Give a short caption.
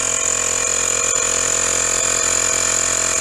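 The 12-volt electric compressor of a tyre puncture repair kit running steadily with a high whine as it inflates a punctured tyre through its sealant bottle.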